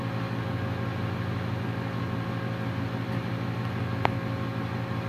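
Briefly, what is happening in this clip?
Steady electrical hum from a toroidal transformer and rectifier rig under a heavy charging load of about 50 amps into a 12,000-farad supercapacitor bank. The hum is made of many evenly spaced tones over a faint fan-like hiss.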